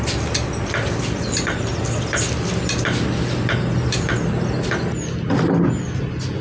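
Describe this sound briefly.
Irregular sharp clicks and clinks of kitchen utensils, a knife and steel bowl while cutting produce, over a steady low hum.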